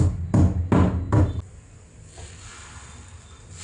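Pestle pounding in a stone mortar: four heavy knocks, about two and a half a second, stopping about one and a half seconds in. A faint hiss follows.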